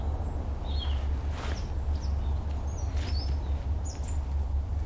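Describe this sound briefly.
Outdoor field ambience: small birds chirping now and then over a steady low rumble, with a couple of soft rustles as a person kneels on dry ground.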